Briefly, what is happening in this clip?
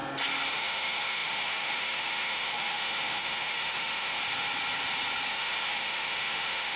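Metal lathe turning a metal bar, the tool taking cuts with a loud hissing cutting noise.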